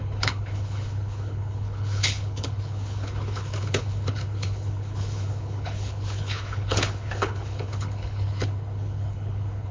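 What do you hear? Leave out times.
A steady low hum of room tone, with scattered light clicks and taps from small objects being handled, about a dozen spread irregularly.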